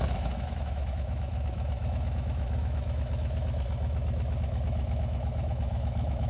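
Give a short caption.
Harley-Davidson Dyna FXDB's stock 103 cubic inch V-twin idling steadily through a Bassani exhaust.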